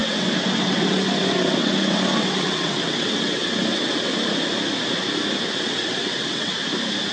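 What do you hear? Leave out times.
Steady insect chorus outdoors, a constant high-pitched drone with a hissing edge.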